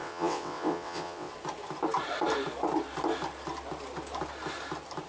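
Hand tools and metal fittings being handled: light, irregular clicks and knocks, the loudest about halfway through.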